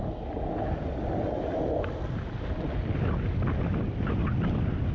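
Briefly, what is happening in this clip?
KTM 300 two-stroke dirt bike engine running while being ridden along a dirt trail, heavily buffeted by wind noise on the microphone.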